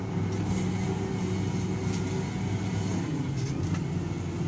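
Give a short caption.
SDLG wheel loader's diesel engine running, heard from the cab, its pitch dipping and rising a few times as the machine works.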